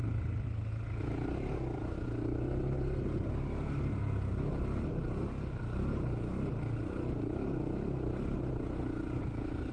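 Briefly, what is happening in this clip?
Honda 400 sport quad's air-cooled single-cylinder four-stroke engine running under way on a sandy trail, its revs rising and falling as the rider works the throttle.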